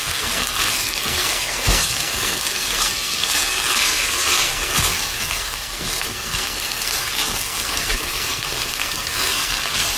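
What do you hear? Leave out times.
Dakgalbi (spicy chicken with rice cakes and cabbage) sizzling in a nonstick frying pan while being stirred with a silicone spatula: a steady frying hiss with a soft knock now and then as the food is turned.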